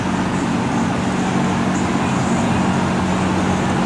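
Large drum fan running in a paint tent: a steady rushing of air with a low motor hum.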